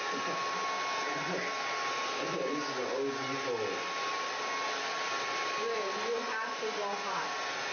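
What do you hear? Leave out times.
Hand-held hair dryer running steadily with a thin whine, blow-drying long hair.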